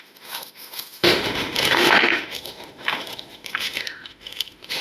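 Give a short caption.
Plastic food wrapping crinkling and tearing as wrapped packs of bread are handled and opened, in irregular crackling bursts.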